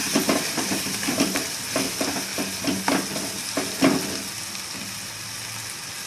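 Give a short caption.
Onion-tomato masala sizzling in hot oil in a kadhai on a high flame.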